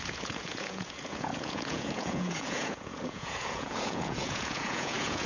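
Close-up rustling and crackling of nylon shell jackets brushing against the microphone and handling of the camera, with a couple of faint voice sounds.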